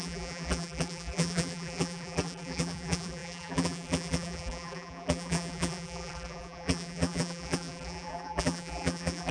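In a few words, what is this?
fireworks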